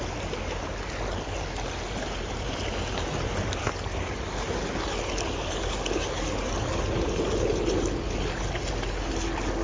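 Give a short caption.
Shallow creek water rushing over stones, with wind buffeting the microphone.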